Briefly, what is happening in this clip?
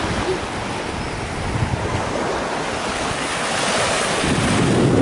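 Small ocean waves breaking and washing up on a sandy beach, with wind buffeting the microphone.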